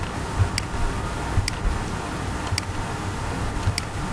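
Computer mouse clicking five times, single sharp clicks spaced about half a second to a second apart, over a faint low hum.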